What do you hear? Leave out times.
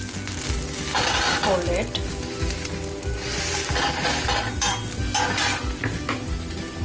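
An omelette sizzling in ghee on an iron tawa, with a metal turner scraping and clinking against the pan several times as it is worked under the omelette and turned.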